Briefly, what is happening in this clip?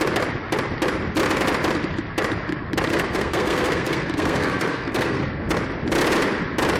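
A barrage of aerial fireworks.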